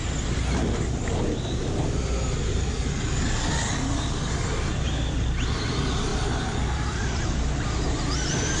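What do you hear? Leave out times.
Several radio-controlled cars racing on a dirt oval, their motors whining up and down in pitch as they speed up and slow down.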